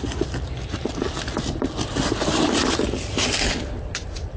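A handbag and its paper packaging being handled: rustling and crinkling, loudest through the middle, with a few light clicks.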